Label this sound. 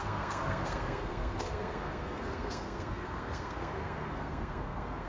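traffic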